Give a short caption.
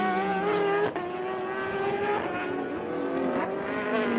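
Several sports racing cars, prototypes and GT cars, slowing into a tight corner and accelerating out, their engines rising and falling in pitch through the gears as one car after another passes and overlaps.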